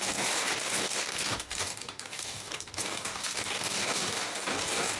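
Clear plastic bag crinkling and rustling as hands handle and open it, with irregular crackles throughout.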